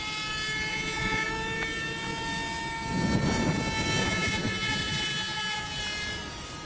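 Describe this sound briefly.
RC Mini Horten model flying wing's motor running steady and high-pitched as it flies past, the pitch wavering slightly.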